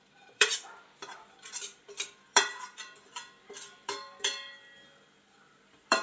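Metal spoon knocking and scraping against a steel bowl and a frying pan as grated coconut is tipped out and stirred in the pan: a string of sharp, briefly ringing clanks, loudest about half a second in and about two and a half seconds in, then a short pause before a few more near the end.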